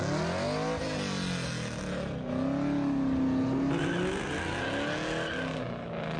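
A car engine revving up and down several times. A steady high squeal, typical of tyres, comes in about three and a half seconds in and holds for about two seconds.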